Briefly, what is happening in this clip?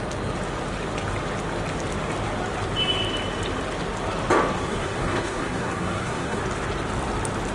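Thick curry bubbling steadily in an iron kadai over a gas flame, a constant hiss.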